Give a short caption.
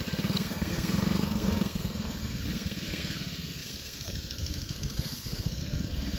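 Dirt bike engine running and revving as the rider crosses rough obstacles, its pitch rising and falling with the throttle.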